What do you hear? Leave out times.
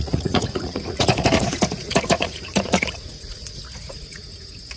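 Glass marbles and a larger ball rolling and clattering down clear plastic channels and pipes of a marble run.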